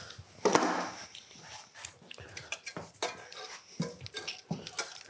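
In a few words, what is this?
metal parts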